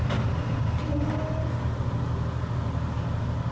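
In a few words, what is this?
elevator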